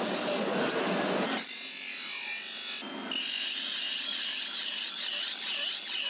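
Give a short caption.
Saw-blade steel knife blanks being ground on a spinning motor-driven grinding wheel.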